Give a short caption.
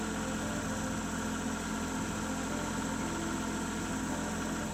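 Kubota compact tractor's diesel engine running steadily.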